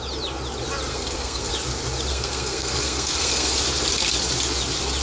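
Batter-coated cauliflower pieces deep-frying in hot oil: a steady sizzle and crackle of bubbling oil, growing a little louder as more pieces go in.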